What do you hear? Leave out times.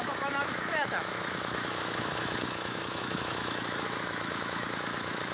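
Yanmar KT30 small two-stroke engine running steadily with a fast, even firing rattle.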